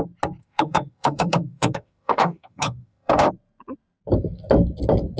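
Rapid, irregular metallic clicks and taps of hand tools and loose metal parts as an old water pump is dismantled, its pump section being unbolted from the motor and coil, with a few heavier knocks in the second half.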